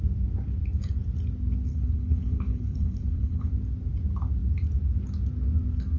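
A person chewing a mouthful of fried banana, with soft wet mouth clicks and smacks scattered throughout, over a steady low hum.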